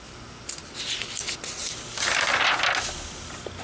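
A glossy magazine page being turned by hand. A few short paper crackles come as the page is lifted, then a louder swish of the page sweeping over comes a little past two seconds in.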